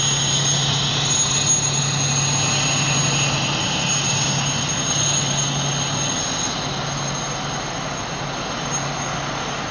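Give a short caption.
Diesel fire engines idling and running, a steady low engine drone.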